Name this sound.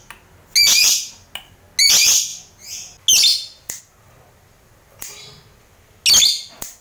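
lovebird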